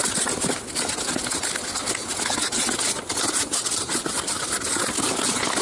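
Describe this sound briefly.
Thin plastic foil crinkling and rustling as hands press and smooth it over wet silicone filling a boot sole: a faint, irregular crackle.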